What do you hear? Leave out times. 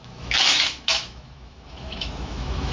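Power tool spinning off the bus-bar nuts of a hybrid battery pack one after another.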